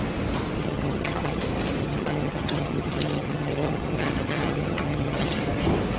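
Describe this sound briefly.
Pizza cutter wheel rolling through a baked crust and clicking against an aluminium sheet pan.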